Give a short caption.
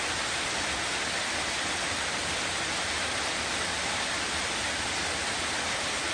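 Waterfall pouring over rock ledges into a pool: a steady rush of falling water.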